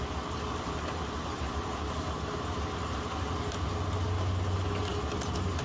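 Steady low hum of running workshop machinery, with a few faint light clicks in the second half.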